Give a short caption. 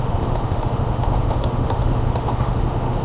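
Scattered light clicks of a computer keyboard and mouse.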